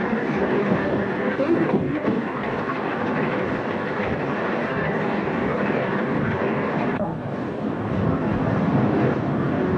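A vehicle engine running close by as a steady rumble with faint voices under it. The sound changes abruptly about one and a half seconds in and again about six and a half seconds in.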